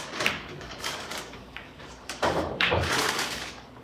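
Pool balls on a billiard table: a few sharp clacks, then two heavier knocks about two and a half seconds in.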